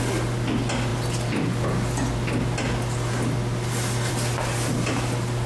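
Irregular small clicks and ticks, about two a second, as brake fluid and air are bled from the front right brake through a tube into a plastic catch bottle. A steady low electrical hum runs under them.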